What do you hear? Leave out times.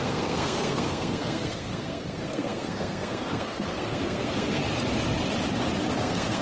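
Strong sea waves washing over a rocky shoreline: a steady rush of surf and foaming water swirling among the rocks.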